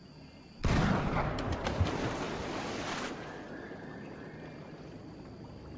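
A single loud gunshot from a long gun about half a second in, its noisy tail dying away over about two and a half seconds.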